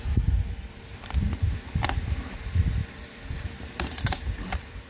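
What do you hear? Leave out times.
Hands handling a shrink-wrapped cardboard box on a table: irregular rustling and crinkling of the plastic wrap and low thumps as it is turned over.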